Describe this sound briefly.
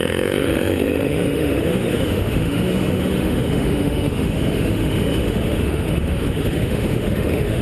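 Enduro motorcycle engine running hard at speed on a dirt track, its pitch climbing and dropping as the revs change, with wind rushing over the microphone.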